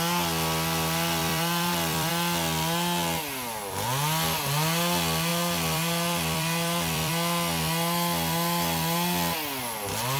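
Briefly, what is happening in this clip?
STIHL two-stroke chainsaw running at high revs while cutting through a teak log.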